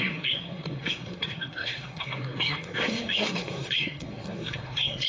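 Budgerigars chattering: a steady string of short, high chirps and warbles, with a sharp click near the start and another about three seconds in.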